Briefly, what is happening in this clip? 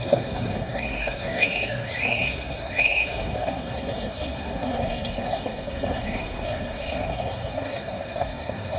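Steady sound of running water, with a small bird chirping in four short series of four or five quick notes each.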